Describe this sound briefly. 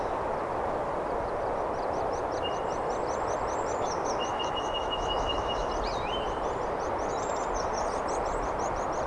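Steady outdoor ambience: an even hiss throughout, with birds chirping and rapid, high trills over it.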